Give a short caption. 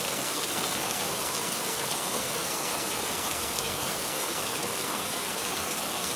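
Heavy rain pouring steadily: a dense, even hiss with scattered ticks of drops.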